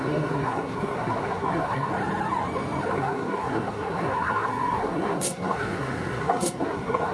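Two NEMA 17 stepper motors of a 4xiDraw belt-driven pen plotter whining as they drive the pen carriage through a drawing, the pitch gliding up and down with each change of speed and direction. Two short sharp clicks about a second apart near the end.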